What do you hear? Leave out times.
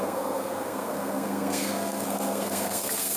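Footsteps crunching through dry leaves and twigs.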